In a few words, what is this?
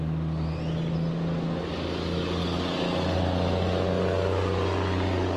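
truck engine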